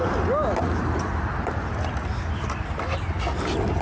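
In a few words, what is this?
skateboard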